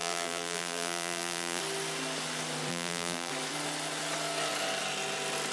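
Corded jigsaw running steadily while cutting through a table top.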